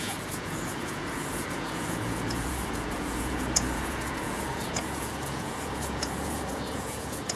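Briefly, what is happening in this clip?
Spark plug wrench being turned by hand on a spark plug in its well, giving faint scraping and scattered small metallic clicks.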